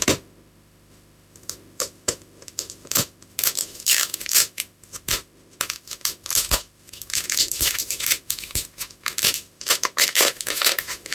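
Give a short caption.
Candy packaging being handled by hand: plastic wrappers crinkled and torn open, with clusters of sharp plastic clicks and taps.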